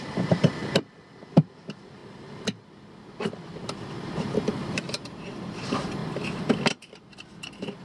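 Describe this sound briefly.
Hands working on a car's front suspension by the subframe: scattered metallic clicks and light scrapes over steady background noise that drops away suddenly after some of the clicks and swells back.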